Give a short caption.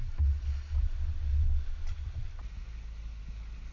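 Wind buffeting the microphone on a sailboat under way in a choppy sea: a loud, gusty low rumble.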